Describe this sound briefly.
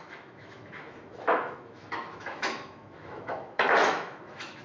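Thin sheet metal and metal tools being handled at a sheet-metal bending brake: a series of separate metallic clanks and rattles.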